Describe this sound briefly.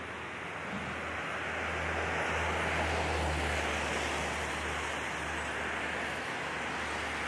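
Fire engine's diesel engine running as it moves off down the street, over steady road and traffic noise.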